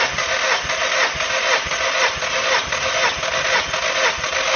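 Volkswagen 1.6-litre CFNA four-cylinder petrol engine being cranked over by its starter motor for a compression test of the first cylinder. It makes a steady cranking whir that pulses about twice a second; the cylinder reads 12 kg/cm².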